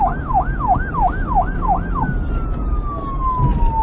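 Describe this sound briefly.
Emergency-vehicle siren in a fast yelp.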